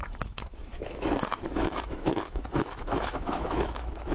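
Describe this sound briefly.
Crushed ice crunching steadily, close-miked: chewed mouthfuls of ice mixed with a metal spoon scooping and scraping through the ice in the bowl.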